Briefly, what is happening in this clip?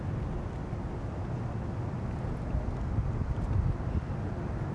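Wind on the camera's microphone: a steady low rumble with a light hiss above it.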